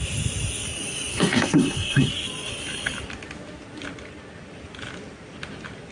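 Handheld butane gas torch hissing as it flames the inside of a wooden hive box to kill larvae, cutting off sharply about three seconds in. A few wooden knocks around a second in as the box is handled, then light clicks from the torch and box.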